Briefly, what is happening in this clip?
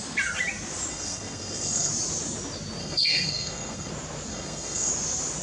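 A bird calling.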